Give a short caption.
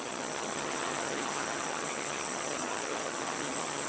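Rainforest ambience.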